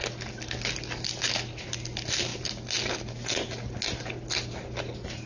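Fresh lettuce leaves crunching and crinkling in a string of short, irregular crisp strokes, about a dozen, over a faint steady low hum.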